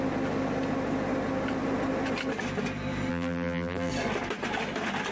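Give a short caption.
A 2S7M Malka self-propelled gun's diesel engine running steadily, with metallic clanks, knocks and scraping from the shell-loading gear.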